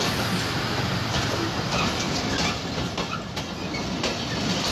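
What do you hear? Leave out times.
Passenger coaches of the Nakshikantha Mail rolling past at close range: a steady rumble of wheels on rail, with irregular sharp clicks and clatter as the wheels cross the rail joints.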